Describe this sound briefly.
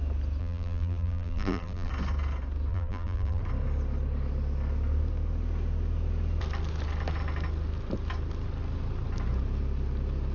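Heavy diesel engine running at low revs, its note stepping up and down a few times, with a few metal clanks as scaffolding tubes and bulk bags are lifted off a lorry's flatbed.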